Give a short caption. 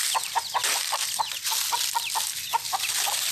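Mother hen clucking in quick, repeated runs of short clucks, over loud rustling and crunching of dry leaf litter.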